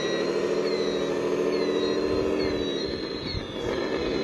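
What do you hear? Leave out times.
Radio-controlled wheel loader's electric motors and gearing whining at a steady pitch. The whine sags and climbs back again several times as the loader works into the sand pile and backs out.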